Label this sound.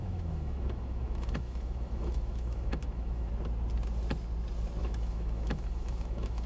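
car interior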